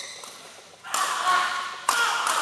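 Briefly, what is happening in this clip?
Badminton rally: rackets smack the shuttlecock several times.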